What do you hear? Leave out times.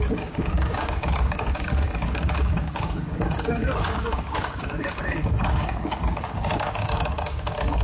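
Ride inside a moving vehicle on a wet road: a steady low engine-and-road rumble with tyre hiss and scattered clicks and rattles, with indistinct voices now and then.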